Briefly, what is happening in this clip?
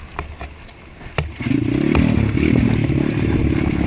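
Dirt bike engine on a trail ride.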